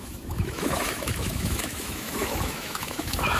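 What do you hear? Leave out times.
Someone wading through shallow lake water among floating water hyacinth: irregular sloshing and splashing with each step.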